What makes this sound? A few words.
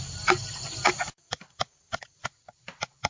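machete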